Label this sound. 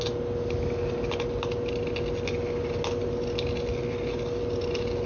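deburring tool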